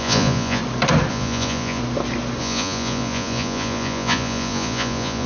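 Steel brake lines and their flare-nut fitting clicking and tapping against the master cylinder as they are manoeuvred into line with the port: a few sharp clicks, the loudest about a second in, with fainter ticks between, over a steady low hum.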